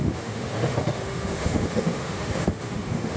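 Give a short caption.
Steady rumble and rattle of an Indian Railways passenger coach running at speed on the rails, heard from its open doorway with wind on the microphone.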